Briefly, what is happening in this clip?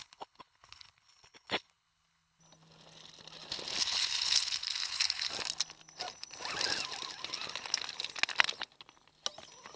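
Loose stones crunching and clattering under an Axial Wraith RC rock racer's tyres as it crawls over a pile of broken rock.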